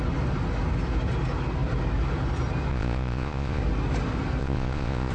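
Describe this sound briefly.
Steady low rumble of a vehicle in motion, with a few faint clicks and ticks over it.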